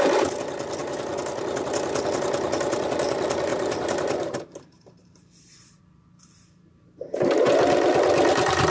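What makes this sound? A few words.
sewing machine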